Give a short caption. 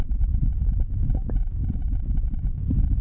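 Low, muffled rumble of flowing river water heard by a submerged camera, with scattered small ticks and clicks.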